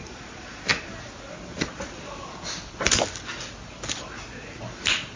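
Plastic dice being handled and spun at a wooden table: a few scattered sharp clicks and taps about a second apart, the loudest near the end.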